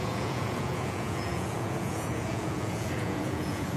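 Steady interior running noise of an MTR M-Train (Metro-Cammell EMU) underway: a continuous rumble of wheels on rail and running gear heard from inside the carriage.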